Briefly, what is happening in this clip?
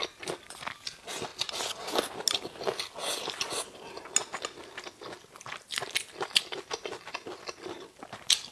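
A person chewing and crunching food close to a clip-on microphone: a dense, unbroken run of small crunches and mouth clicks.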